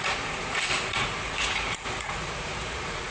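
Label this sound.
crochet handling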